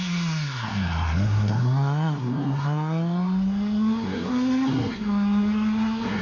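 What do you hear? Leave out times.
Citroën C2 rally car's engine passing at speed.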